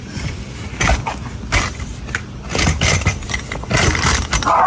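Collapsible camping rocking chair being pulled open: its metal frame joints click and rattle and the fabric scrapes, with several sharp knocks, the loudest cluster about four seconds in.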